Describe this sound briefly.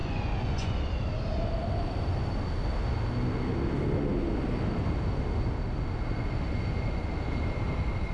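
Steady rumble of traffic and road noise while driving through city streets.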